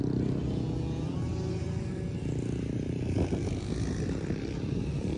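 Dirt bike engines running and revving, pitch rising and falling as several bikes circle the motocross track.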